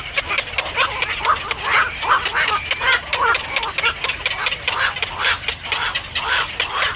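Black-crowned night herons at the nest calling: a rapid, unbroken series of short harsh calls mixed with sharp clicks.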